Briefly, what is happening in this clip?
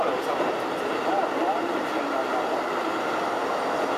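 Keikyu 2100-series train running at speed, heard from inside the front car: a steady rumble of wheels on rail.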